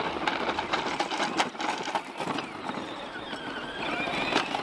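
Children's battery-powered John Deere ride-on toy tractors driving over a gravel track, their hard plastic wheels crunching and rattling on the stones. The whine of their electric gear motors comes through more clearly near the end.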